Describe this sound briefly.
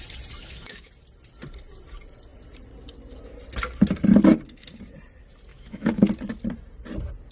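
Aluminium cylinder head of a Toyota Previa 2TZ-FE engine being worked loose and lifted out of the engine bay.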